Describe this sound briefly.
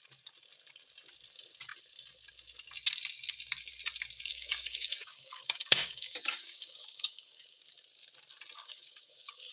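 Egg frying in hot oil in a pan, sizzling steadily, with a metal spoon or spatula scraping and tapping against the pan many times.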